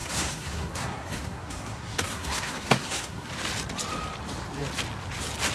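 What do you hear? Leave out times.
Footsteps and scuffing on a plastic tarp laid over grass, with a few sharp knocks scattered through.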